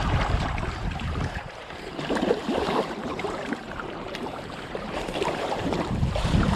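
Wind buffeting the microphone over the rush and splash of river water. The low wind rumble drops away about one and a half seconds in and returns near the end, leaving uneven water noise between.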